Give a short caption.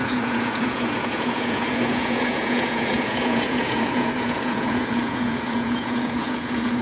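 Pieces of steak simmering in bubbling pan juices: a steady soft bubbling and sizzling, with a steady low hum underneath.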